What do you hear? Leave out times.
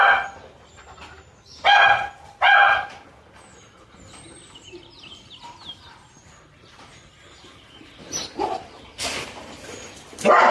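Dogs barking in short bursts.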